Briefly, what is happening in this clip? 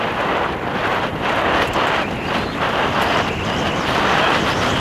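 Mountain bike descending a forest trail at speed over dirt and gravel: constant tyre rumble and rattling knocks from the bike over rough ground, with wind on the microphone.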